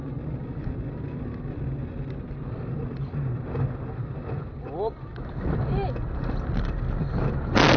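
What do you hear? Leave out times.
Car engine and tyre noise heard from inside the car on a snowy road.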